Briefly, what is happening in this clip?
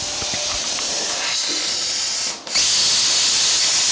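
Plasma cutter cutting sheet metal.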